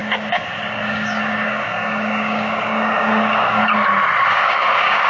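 Twin propeller engines of the Altius-U heavy drone running over the runway, a steady engine drone that grows gradually louder, with a low steady hum under it that stops about three and a half seconds in.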